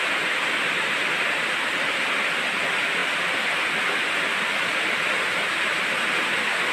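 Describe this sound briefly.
Heavy rain falling, a loud, steady hiss that does not let up.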